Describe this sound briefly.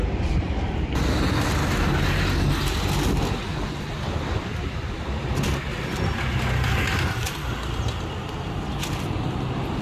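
Street traffic: a steady low rumble of road noise.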